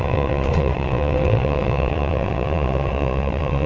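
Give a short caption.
Dubai Metro train running at speed, heard from inside the carriage: a steady rumble of wheels on rail with a steady whine that drifts slightly in pitch.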